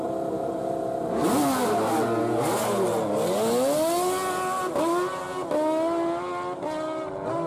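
Two drag-racing superbikes launching and accelerating away down the strip. The engines hold a steady note at first, then about one and a half seconds in the revs jump sharply. After that the pitch climbs and drops back again and again as they shift up through the gears.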